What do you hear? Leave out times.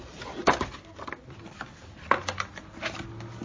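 Paper rustling and crinkling as large folded poster sheets and activity books are handled, with many short sharp crackles and taps.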